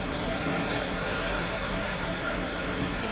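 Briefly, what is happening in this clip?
Class 158 diesel multiple unit pulling away.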